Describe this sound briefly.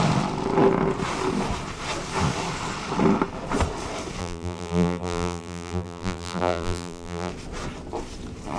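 A large car-wash sponge soaked in soapy water and foaming powder cleanser being squeezed by gloved hands.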